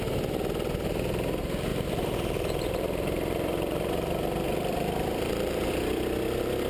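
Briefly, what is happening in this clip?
Gas-powered go-kart engine running hard under racing load. Its pitch rises as the kart accelerates and drops off when it lifts for the corners, over and over.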